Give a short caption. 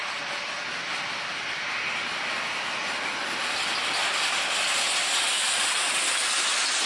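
Airbus A330-200's Rolls-Royce Trent 700 turbofans at takeoff thrust.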